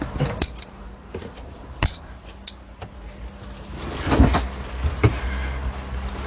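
Knocks, clunks and scuffs of someone climbing the steps into a tractor cab and settling into the seat, with the loudest thumps about four seconds in as they sit down. A steady low hum runs underneath.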